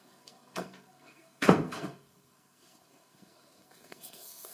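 A door knocking and bumping: a light knock, then a loud thud about a second later. A soft rustle follows near the end.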